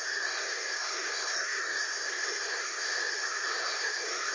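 Foredom bench lathe spinning a stone while a core drill grinds it into a sphere: a steady whirring hiss, sped up to three times normal speed.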